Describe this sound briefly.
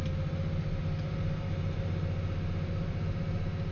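Wheel loader's diesel engine running steadily under load while plowing snow.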